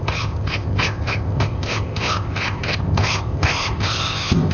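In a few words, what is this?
cordless drill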